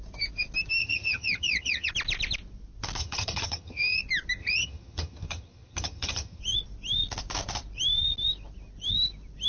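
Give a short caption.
White-rumped shama (murai batu) singing continuously: loud, varied whistled phrases of rising and falling notes and rapid slurred trills, mixed with sharp clicks, over a steady low hum.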